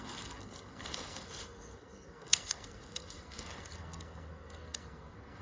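Scattered sharp clicks and light scraping from pedicure tools at work on a foot, the loudest click a little under two and a half seconds in, over a low steady hum.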